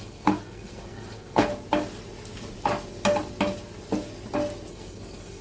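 Wooden spatula stirring potato and cauliflower in a kadai, scraping and knocking against the pan about eight times at an irregular pace.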